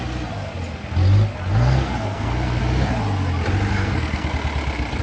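Mahindra jeep's engine revving up and down under load as it climbs a steep dirt slope, its pitch rising and falling several times.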